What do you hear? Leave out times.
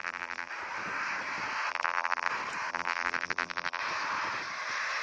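Boeing 737-800's CFM56 jet engines running at low taxi power close by: a steady whine and rush with no change in pace. Gusty wind buffets the microphone underneath.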